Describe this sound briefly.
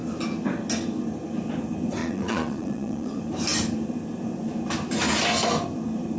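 Metal serving spoons clinking and scraping against a skillet as stuffing is scooped out, in scattered separate knocks.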